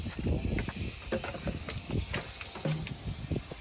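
Rattlesnake rattling, a steady hiss, the snake's warning as it is approached. Irregular low thumps run through it, typical of footsteps and the phone being handled.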